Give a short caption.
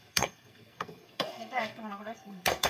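A metal cooking spoon stirring a pot of khichuri in a metal kadai, knocking sharply against the pan a few times.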